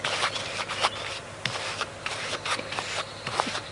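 Paintbrush loaded with thinned Mod Podge scrubbed back and forth over the faceted resin drills of a diamond painting: a soft, irregular scratchy rustle of many short strokes.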